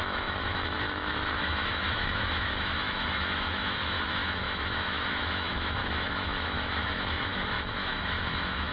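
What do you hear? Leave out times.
KTM 520 EXC supermoto's single-cylinder four-stroke engine running steadily at road speed, heard from on the bike with heavy wind rush over the microphone.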